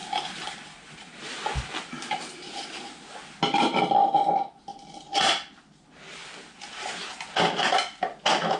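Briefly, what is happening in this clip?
Hand-handling noises from fitting a 3D-printed plastic center cap into an alloy wheel's center bore: plastic scraping and rubbing against the metal, with a few sharp clicks and knocks as the wheel is moved and stood upright.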